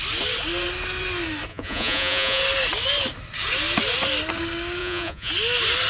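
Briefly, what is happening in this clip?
Electric motors of a scale RC Volvo EC160E excavator whining in short runs as the boom, arm and bucket move. Each run rises in pitch, holds and falls away. Under the whines is a gritty gear buzz that starts and stops sharply with each movement.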